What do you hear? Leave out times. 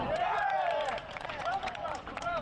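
Several people shouting and calling out on a football pitch, voices overlapping.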